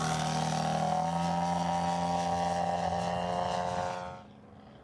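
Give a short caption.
Gasoline engine of a large radio-control model plane, a DA150 twin-cylinder two-stroke, running under power.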